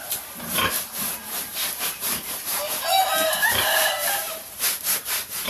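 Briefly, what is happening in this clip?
Domestic pigs grunting and snuffling in a stream of short, irregular sounds.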